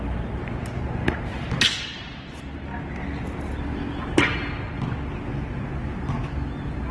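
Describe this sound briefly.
A kung fu staff swung and struck during a Cha Quan staff form.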